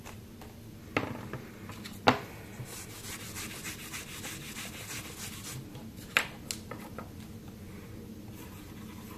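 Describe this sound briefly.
Dry-erase marker writing on a small plastic-framed whiteboard: faint scratching and rubbing, with scattered sharp clicks and knocks from handling the marker and board.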